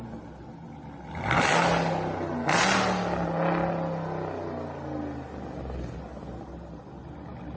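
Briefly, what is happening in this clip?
Jeep Grand Cherokee SRT's 6.4-litre HEMI V8 idling and being free-revved while stationary.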